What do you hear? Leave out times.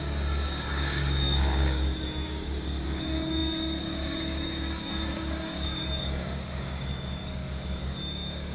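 Mikado Logo 600 electric RC helicopter flying: a steady high whine from its motor and rotors, with the rotor sound swelling and fading several times as it manoeuvres and passes by.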